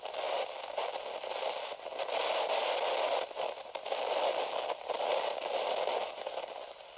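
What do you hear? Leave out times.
Radio static: a crackling, hissy noise with a thin, band-limited tone.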